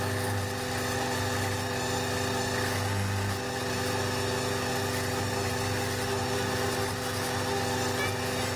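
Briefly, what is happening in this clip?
Valtra A93 tractor's diesel engine and its PTO-driven Agrimaster KP2600 flail mower running steadily while cutting long grass: a constant engine-and-rotor drone with a rushing noise from the flails.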